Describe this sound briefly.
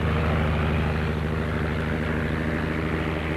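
Twin radial piston engines of an Airspeed Ambassador 'Elizabethan' airliner running up as it rolls for takeoff.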